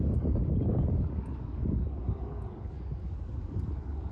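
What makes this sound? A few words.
engine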